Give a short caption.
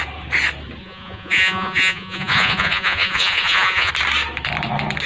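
Aerosol spray-paint can being worked on a scooter muffler.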